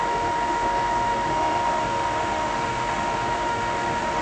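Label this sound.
blower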